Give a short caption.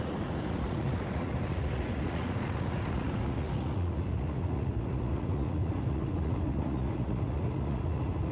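Passenger carriage of a diesel-hauled Thai ordinary train running along the track: a steady rumble and rattle of wheels on rails under a low hum.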